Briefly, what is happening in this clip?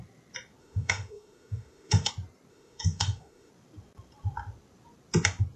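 Computer mouse button clicking as sketch lines are trimmed in CAD software: short, sharp clicks arriving unevenly, about nine in all.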